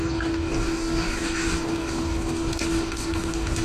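Electric trolling motor on a jon boat running with a steady, even hum. Light scattered clicks are heard over it, and a sharp click comes near the end.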